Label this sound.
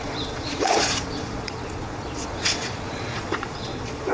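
golf club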